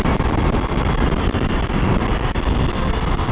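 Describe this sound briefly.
Steady wind rumble on the microphone and road noise from a Honda Click scooter riding at speed on the highway.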